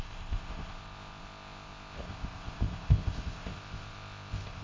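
Steady electrical mains hum from a sound system, with scattered soft low thumps.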